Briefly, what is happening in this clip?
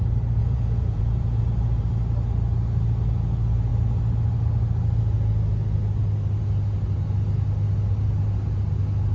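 Single-engine light aircraft's piston engine droning steadily, heard from inside the cockpit during landing.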